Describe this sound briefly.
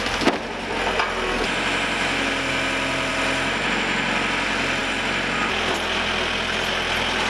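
Wood-Mizer LT35 portable sawmill running, its band blade sawing through a log, in several edited stretches.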